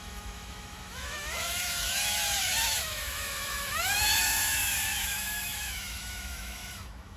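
Brushless motors and propellers of a 3.5-inch cinewhoop FPV racing drone (Eachine ATOMRC Seagull) spinning up to lift off, a high whine that starts about a second in. It rises and falls in pitch with the throttle, dipping briefly near three seconds and climbing highest at about four seconds, then easing slowly down.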